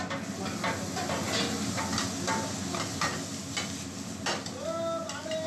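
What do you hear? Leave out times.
A metal ladle clinking and scraping against a steel frying pan as food is stirred over a gas burner, with the sizzle of frying underneath. Many short, sharp clinks.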